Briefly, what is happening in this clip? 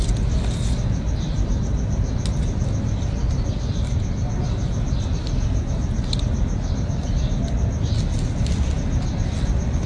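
Insects chirping in a fast, even, high-pitched pulse that runs on steadily, over a steady low rumble and a few faint clicks.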